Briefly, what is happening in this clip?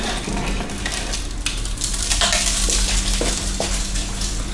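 Electric furnace opened: material burning in the red-hot chamber crackles and sizzles over a steady low hum.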